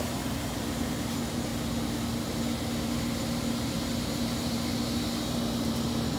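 Steady background noise with a low, steady machine-like hum that stops just before the end.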